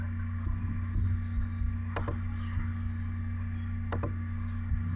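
Three sharp computer-mouse clicks, about two seconds apart, over a steady electrical hum.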